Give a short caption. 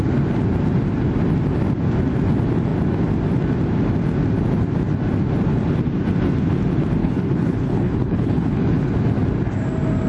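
Steady cabin roar inside a Boeing 737-800 on approach to land: the CFM56 engines and the airflow over the fuselage.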